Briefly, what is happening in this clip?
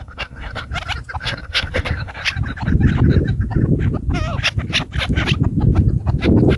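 Chukar partridges calling: a rapid run of clucking notes that grows louder.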